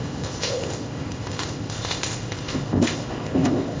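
Chef's knife slicing a fillet off a speckled trout along its backbone on a plastic cutting board: faint, scattered crackles and scrapes as the blade cuts through scales and small bones.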